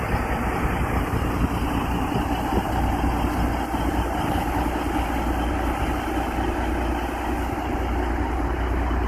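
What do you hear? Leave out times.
Big diesel engine idling steadily with a low rumble.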